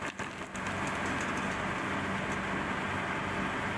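Snack pellets frying in a pot of hot oil as they puff up. The sizzling is uneven for the first second, then steady and loud, over a faint low hum.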